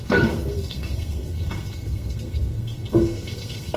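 Chicken frying in a pot of hot oil, a steady low sizzle. A utensil knocks sharply against the pot about a third of a second in, with a smaller knock near the end.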